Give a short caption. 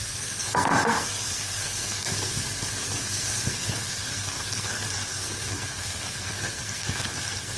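Instant noodles simmering in masala water in a non-stick pan, a steady bubbling hiss, while a spatula stirs and breaks up the noodle cakes with faint scrapes and ticks.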